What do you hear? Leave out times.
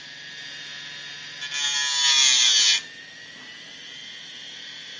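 Hard-drive brushless spindle motor spinning a platter covered in wet-and-dry abrasive paper, with a steady high whine.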